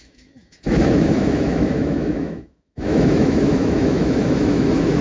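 Hot air balloon's propane burner firing overhead, a loud steady roar that starts suddenly about a second in, cuts out for a moment near the middle and comes straight back on.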